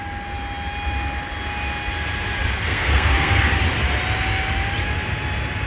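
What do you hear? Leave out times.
RC paramotor's motor and propeller running.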